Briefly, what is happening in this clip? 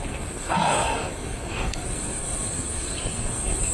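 Steady high-pitched drone of insects.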